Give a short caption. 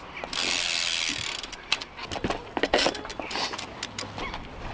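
Clicks and handling noises of work on a Rocker mini BMX's rear wheel.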